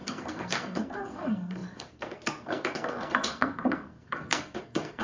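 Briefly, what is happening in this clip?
Irregular sharp plastic clicks and taps as a lotion pump bottle is worked and a stirring utensil knocks in a glass mixing bowl.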